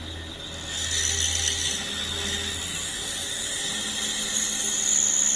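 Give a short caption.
Pegas scroll saw cutting through a small block of buckeye.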